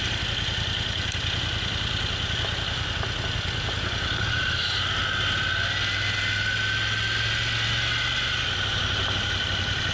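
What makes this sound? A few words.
ATV engine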